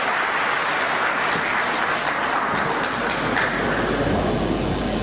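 Audience applauding in a large hall, dense clapping that thins out in the last second or so.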